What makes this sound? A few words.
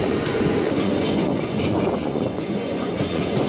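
diesel locomotive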